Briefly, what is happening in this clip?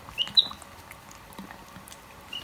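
A golden capuchin monkey mouthing and drinking at a plastic water bottle: faint clicks and smacks.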